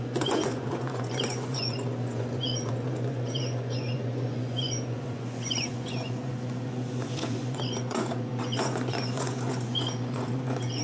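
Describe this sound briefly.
RagaMuffin kittens mewing while they play around a plastic ball-track toy, with a few sharp knocks.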